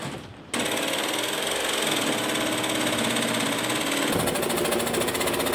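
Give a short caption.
Corded jigsaw cutting a sheet of sheet metal.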